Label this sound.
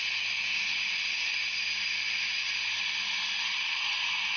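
laser welder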